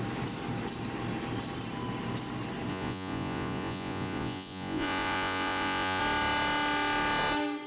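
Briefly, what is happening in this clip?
Diesel-electric locomotive of a KAI passenger train idling loud and steady beside the platform.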